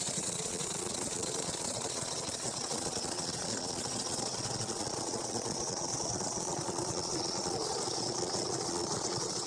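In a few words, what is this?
car engine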